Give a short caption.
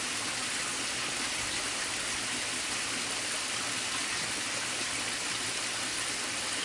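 A creek running: a steady, even rush of water that does not change.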